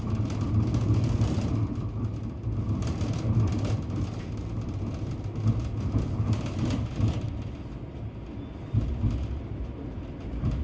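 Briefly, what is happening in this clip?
Bombardier Flexity Outlook streetcar running along its track, heard from inside the car: a steady low rumble of the wheels on the rails, with scattered short knocks.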